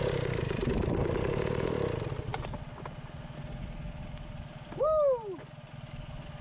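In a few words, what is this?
dirt bike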